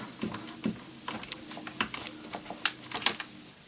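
Small screwdriver tightening the screw of a terminal block on a power distribution board to clamp a wire: a run of light, irregular clicks and ticks.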